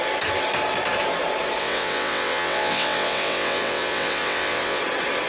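Handheld hair dryer blowing steadily, a steady rush of air with a faint motor whine. One sharp click about half a second in, with a few fainter ticks later.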